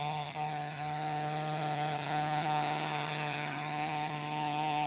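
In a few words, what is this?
hedge trimmer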